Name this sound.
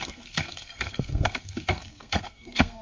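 tool knocking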